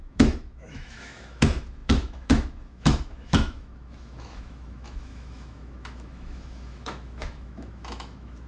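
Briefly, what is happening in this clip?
Scattered knocks and clicks of hands and tools working on a Jeep windshield and its rubber seal.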